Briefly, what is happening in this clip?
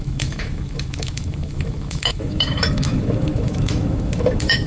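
Kitchen utensils tapping and clinking against a blender jar and bowl as diced onions are tipped in, over a steady low hum.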